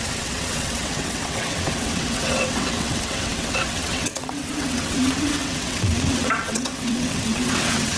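Spiced onion-tomato masala sizzling in a nonstick frying pan as chopped spinach is added and stirred in with a plastic spatula, which scrapes and knocks against the pan a few times in the second half.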